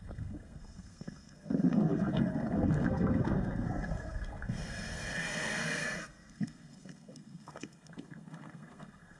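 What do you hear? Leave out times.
Scuba diver breathing through a regulator underwater.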